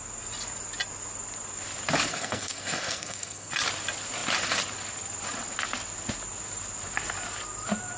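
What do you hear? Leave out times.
Farmyard chickens.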